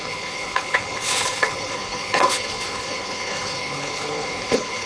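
Scattered light clicks and taps of multimeter probes and wires being handled at a control box's terminals, the loudest a quick double tap about two and a half seconds in, with a short rustle before it.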